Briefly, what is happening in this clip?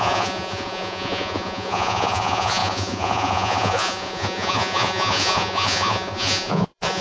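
Airsoft electric guns firing in full-auto bursts.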